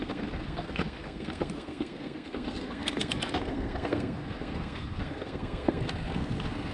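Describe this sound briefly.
Mountain bike riding down a dirt trail: wind buffeting the microphone and tyres rumbling over the ground, with scattered rattles and clicks from the bike.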